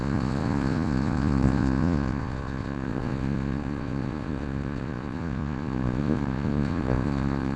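A motor running steadily and loudly after building up over about a second at the start.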